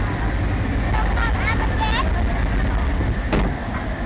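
Log flume boat running down a fast water channel: loud rushing water with wind buffeting the microphone. A rider's voice cries out briefly about a second in, and there is a sharp knock near the end.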